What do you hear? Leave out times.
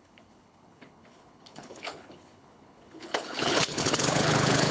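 Briggs & Stratton engine on a Qualcast walk-behind lawn mower being pull-started.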